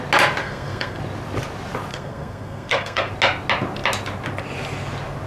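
Pencil tapping on a paper worksheet on a desk: one sharp tap just after the start, then a quick run of about six taps about two and a half seconds in.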